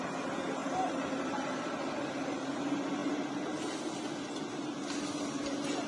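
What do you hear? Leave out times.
Construction-site noise: a steady machine engine hum with indistinct voices of workers talking.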